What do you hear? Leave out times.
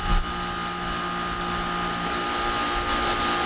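TEANDE electric pressure washer running steadily with a high whine from its motor and pump, over the hiss of water jetting from the fan nozzle.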